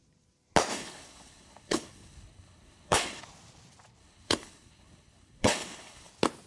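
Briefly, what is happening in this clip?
A consumer fireworks cake firing shot after shot.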